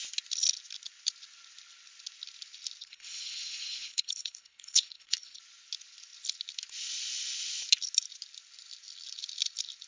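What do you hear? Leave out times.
Soldering wire joints at the bench: faint small clicks and crackles.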